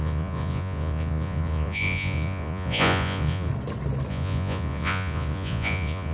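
A metal teaspoon and glass spice jar clinking four times, short ringing taps a second or so apart, over a steady low hum.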